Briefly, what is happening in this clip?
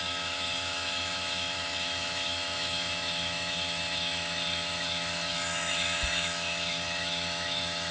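RC foam-tire truing machine running steadily, its electric motor spinning the tire and the cutting bit with an even hum and whine over a hiss.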